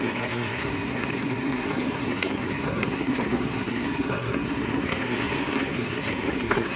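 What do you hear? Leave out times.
Pork belly and tomatoes sizzling in oil in a stainless steel pan while being sautéed and stirred with a wooden spatula.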